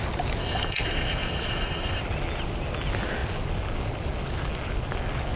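A single sharp click from a baitcasting reel about half a second in, as the reel is engaged after a cast, over a steady low rumble of wind on the microphone.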